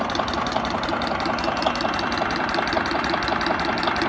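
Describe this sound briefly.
A 1940s 12 hp Witte 12MD diesel electric plant running steadily at idle, its diesel engine knocking at an even rhythm with a steady tone held over it.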